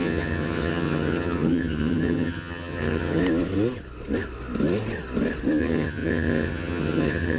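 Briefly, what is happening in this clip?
Dirt bike engine ridden hard along a trail, its pitch rising and falling over and over as the throttle is opened and shut through the gears, with a few brief drops where the throttle is chopped.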